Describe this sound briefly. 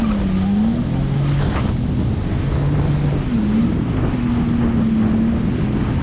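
Jet ski running at speed over choppy water. Its engine hums steadily and dips briefly in pitch now and then as the hull rides the chop. Wind buffets the microphone, and water slaps and sprays against the hull a few times.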